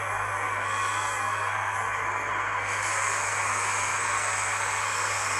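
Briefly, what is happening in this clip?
Sound decoder of a PIKO SM42 model diesel locomotive playing its engine-running sound through the model's small speaker as the train rolls.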